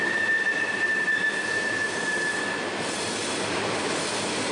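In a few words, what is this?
freight train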